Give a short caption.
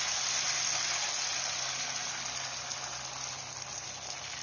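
Egg-and-corned-beef mixture frying in hot cooking oil in a pan.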